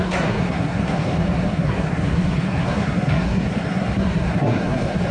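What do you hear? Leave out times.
Short-cycle melamine laminating hot press running with a steady low hum.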